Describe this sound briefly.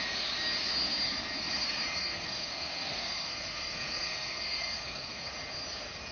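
Twin jet engines of a Boeing 757-200 taxiing past at low power.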